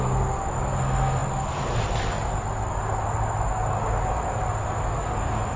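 Insects outside trilling steadily in one high, unbroken tone, over a low drone of highway traffic.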